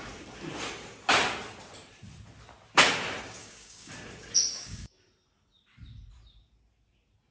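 Knocks and clatter from a man climbing onto a metal scaffold, with two loud sharp knocks a second and a half apart that ring out briefly. The sound cuts off abruptly about four and a half seconds in, leaving only faint bumps.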